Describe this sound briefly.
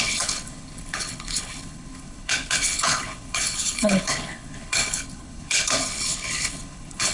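Cooking utensil stirring ground Italian sausage in a pan on low heat: irregular clinks and scrapes against the pan over a faint steady sizzle.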